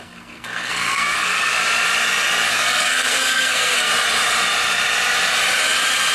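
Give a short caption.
Electric orbital polisher with a foam finishing pad buffing wax off car paint.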